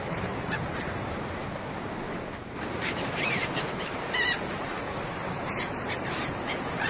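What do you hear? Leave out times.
Waterside ambience: a steady wash of water with scattered short bird calls.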